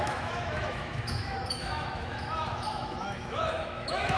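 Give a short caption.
Basketball bouncing on a hardwood gym court amid the talk and shouts of spectators and players, echoing in a large hall, over a steady low hum.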